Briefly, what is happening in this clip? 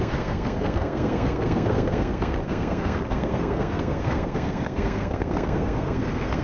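Steady, loud wind noise buffeting the microphone of a motorcycle riding at highway speed, with the bike's running sound mixed into the rush.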